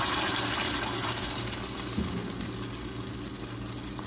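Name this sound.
sizzling sauce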